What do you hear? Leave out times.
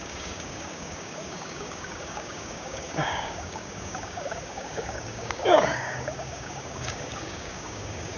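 Creek current running steadily around a wader.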